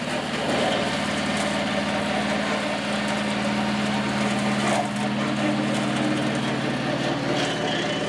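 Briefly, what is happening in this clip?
The 954 cc two-cylinder diesel of a mini crawler tractor running steadily under load while its Zanon TML 115 flail mower shreds weeds and brush, with scattered sharp clicks and knocks.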